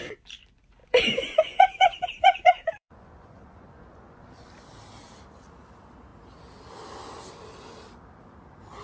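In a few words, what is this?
swan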